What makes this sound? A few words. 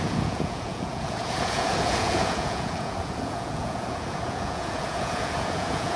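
ocean waves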